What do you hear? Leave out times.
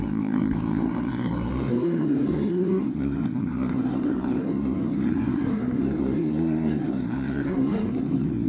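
Dirt bike engine running under way, its revs rising and falling over and over with the throttle and gear changes.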